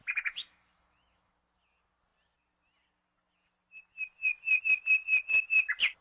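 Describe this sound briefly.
Birdsong.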